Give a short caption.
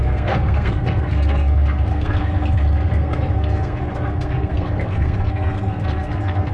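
Small electric brewing pump humming steadily while sparge liquid runs and splashes into the mash tun.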